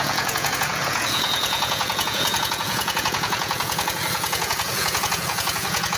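Engine of a homemade 4×4 tractor running steadily, with an even, rapid beat.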